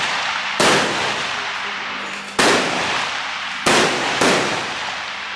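Six rifle shots from 6PPC benchrest rifles along the firing line, fired at uneven intervals by different shooters. Each crack rings out and dies away over a second or more.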